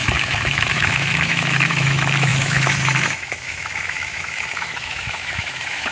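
A whole goldband snapper deep-frying in a wok of hot oil: a steady crackling sizzle. A little over three seconds in it drops suddenly in level and goes on quieter.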